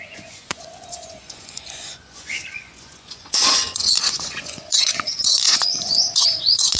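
Steel fork stirring and scraping through boiled diced potatoes in a bowl, mixing in black salt: a single click in a quiet opening, then repeated scrapes and clinks of fork on bowl from about three seconds in.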